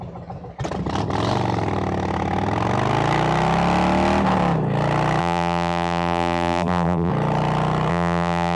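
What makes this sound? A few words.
motorcycle engine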